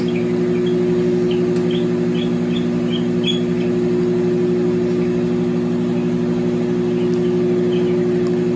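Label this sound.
microwave oven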